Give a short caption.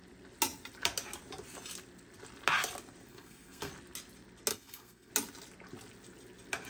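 Metal utensil stirring food in a cooking pot, scraping and clinking against the pot, over a steady sizzle.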